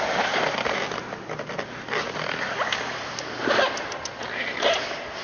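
Irregular rustling and scraping handling noise, with a few faint clicks, as the camera is moved about close to the bicycle.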